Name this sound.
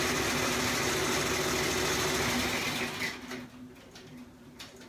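embroidery machine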